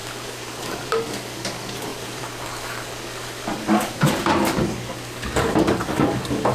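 Hard crab shells and legs knocking and clattering against a stainless-steel sink as the crabs are handled. There are a few sharp clicks at first, then a busier run of clatter over the last few seconds.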